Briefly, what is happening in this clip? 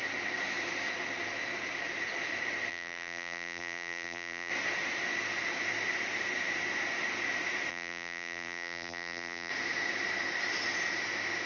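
HDPE/PP tape line machinery running steadily: the film and slit tapes pass over the rollers with a constant high whine and a low hum under a loud, even mechanical noise.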